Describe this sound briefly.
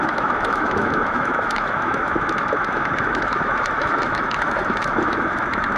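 Underwater ambience heard through a waterproof compact camera's microphone: a steady hiss with continuous fine crackling.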